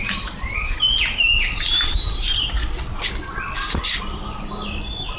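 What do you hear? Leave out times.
Birds chirping and calling in quick short notes.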